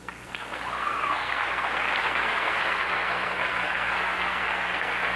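Large theatre audience applauding, swelling over the first second and then holding steady, with one short rising-and-falling whoop about a second in.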